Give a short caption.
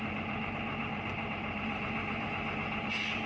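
Heavy diesel tanker truck engine running at a steady low level.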